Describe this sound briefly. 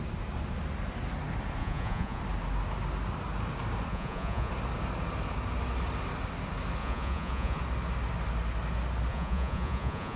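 Caterpillar hydraulic excavator's diesel engine running steadily while the machine works, a continuous deep engine hum.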